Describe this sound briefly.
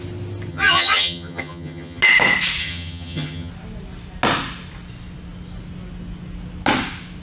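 Thrown practice balls striking young catchers' gear and mitts during a blocking drill.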